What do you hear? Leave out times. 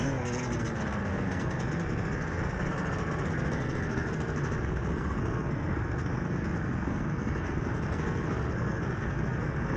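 Several motocross dirt bike engines running and revving as a pack of bikes rolls off at low speed.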